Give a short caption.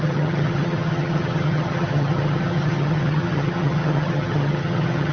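Laminar flow hood blower running steadily: a low hum of several held tones under an even rush of air.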